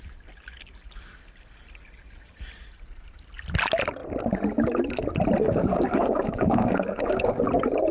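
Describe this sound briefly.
Underwater sound of hands working a submerged tree snag in a river.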